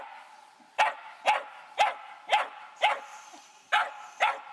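Small black-and-white dog barking repeatedly, about eight short sharp barks at roughly two a second with a brief pause a little past the middle. It is play barking, given from a play bow at a person's feet to get them to play.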